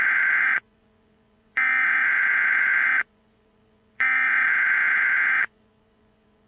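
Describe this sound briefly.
Emergency Alert System signal.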